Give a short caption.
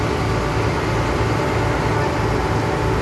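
River ferry's engine running steadily: a constant low drone with a steady hum, unchanging in pitch or loudness.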